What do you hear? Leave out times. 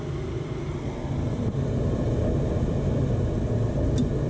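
Luxaire gas furnace starting up on a new control board: a few relay clicks.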